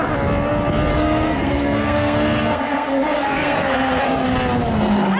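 Sports prototype race car engine heard at racing speed as the car comes up the hill. Its note falls slowly in pitch over several seconds, then about a second before the end jumps sharply to a high, loud note as the car comes past close by.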